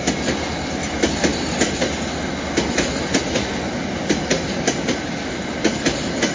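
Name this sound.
freight train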